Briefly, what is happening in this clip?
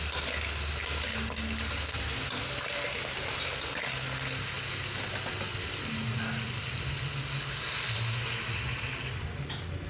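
Crabs stir-frying in a steel wok: a steady sizzle, with a metal spatula and ladle scraping and clinking against the wok.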